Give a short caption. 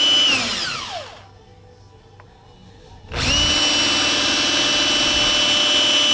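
Makita cordless drill running at a steady speed while drilling a hole in metal.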